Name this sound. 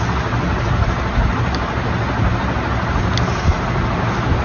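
background noise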